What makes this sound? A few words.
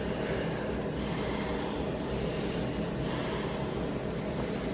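breathing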